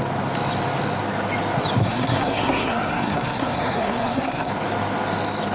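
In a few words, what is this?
insect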